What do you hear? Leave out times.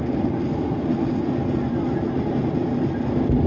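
Steady drone of a Boeing 737's engines and rushing air, heard inside the passenger cabin in the climb after take-off.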